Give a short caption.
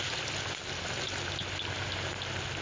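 Battered squid pieces deep-frying in a wok of hot oil: a steady sizzle with scattered crackles and pops.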